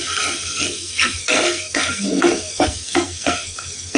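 Masala paste sizzling in oil in a kadhai while a steel spatula stirs it, scraping and knocking against the pan at irregular intervals over a steady sizzle. The oil has separated from the masala, the sign it is fully fried.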